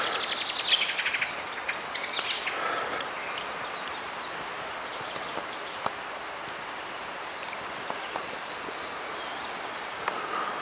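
Songbirds singing faintly: a rapid high trill at the start, a short burst about one and a half seconds in, then scattered brief chirps over a quiet background hiss.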